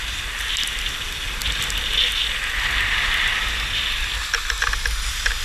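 Skis sliding downhill over packed snow, a steady hiss, over a low rumble of wind on the microphone. A few light clicks come near the end.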